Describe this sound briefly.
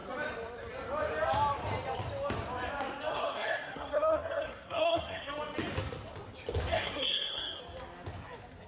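Floorball game play in a large sports hall: sticks striking and the plastic ball clacking off sticks and boards again and again, with voices calling across the court.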